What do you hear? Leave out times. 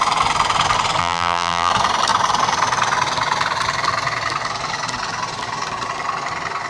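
A model Class 20 diesel locomotive's DCC sound decoder playing a Class 20 engine sound through its small onboard speaker as the loco runs past.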